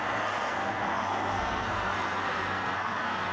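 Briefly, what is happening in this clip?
Road traffic: motor vehicle engines running and passing.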